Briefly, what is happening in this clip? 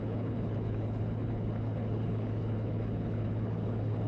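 Diesel engine of a tracked earthmoving machine (crawler loader or dozer) running steadily at working revs.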